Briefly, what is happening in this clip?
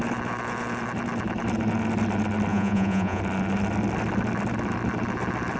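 Motor scooter's small engine running steadily while riding.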